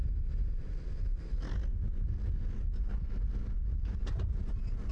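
John Deere tractor and John Deere 535 round baler running, a steady low engine hum with a heavy rumble in the bass.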